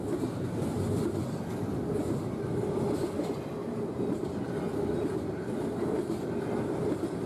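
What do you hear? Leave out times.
Double-stack intermodal well cars of a freight train rolling past close by: a steady rumble and clatter of steel wheels on the rails.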